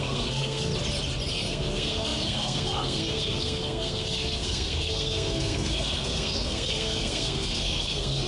Gyumri, Arménie - Sparrows
In the main pedestrian road of Gyumri, a tree has one thousand sparrows. On the evening, it makes a lot of noise !